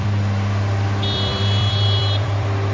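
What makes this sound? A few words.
engine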